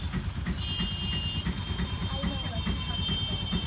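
Auto-rickshaw engine running with a fast low chugging, heard from inside the open passenger compartment. A thin steady high whine joins about a second in.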